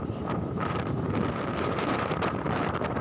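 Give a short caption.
Loud wind rumbling and buffeting on a phone's microphone, crackling unevenly, with a steady high hum running through it.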